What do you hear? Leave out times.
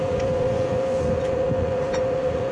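Hyundai Creta car horn sounding continuously on one steady two-note tone.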